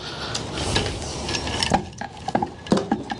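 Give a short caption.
Knocks and clatter of an old electric trolling motor's shaft and motor housing being handled and laid down on a plywood workbench, with a handful of separate sharp knocks spread through and rustling handling noise between them.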